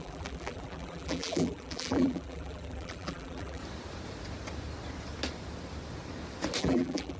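Jump rope swishing through the air and slapping a wet mat in a few irregular, sharp strokes: two close together about a second in, a single one midway, and a quick cluster near the end.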